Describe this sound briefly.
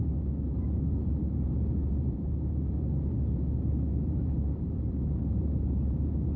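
Steady low rumble inside the cabin of an Airbus A319-111 climbing after takeoff: its CFM56 engines and the air rushing past the fuselage, heard from a window seat.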